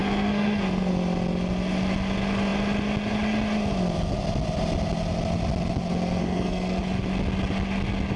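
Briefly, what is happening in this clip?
2005 Duramax pickup's 6.6-litre turbo-diesel V8 at full throttle in a drag-strip pass.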